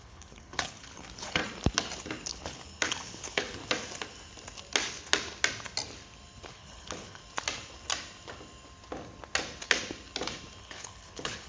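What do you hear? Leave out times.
Metal spoons and forks tapping and scraping on plates during a meal.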